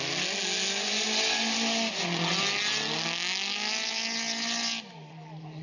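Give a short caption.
Two drift cars sliding in tandem: their engines rev up and down over and over as the drivers work the throttle, over the steady screech of spinning tyres.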